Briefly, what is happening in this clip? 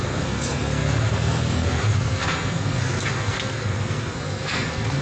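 Busy street ambience at a charcoal kebab grill: steady traffic rumble and a faint steady hum, with scattered sharp clicks and knocks of metal skewers and food being handled and wrapped.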